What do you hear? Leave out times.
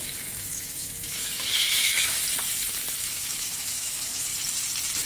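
Seasoned salmon fillet sizzling as it fries in hot frying fat in a pan.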